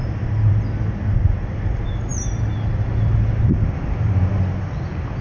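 Distant diesel locomotive of a work train running, a low steady rumble, with a short bird chirp about one and a half seconds in.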